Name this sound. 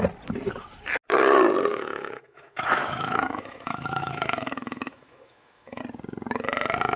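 horse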